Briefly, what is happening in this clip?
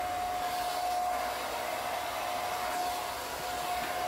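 Handheld hair dryer running steadily during a blow-dry, the rush of air carrying a constant whine from its motor.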